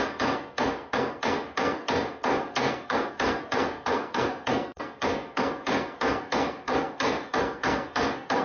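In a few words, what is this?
hammer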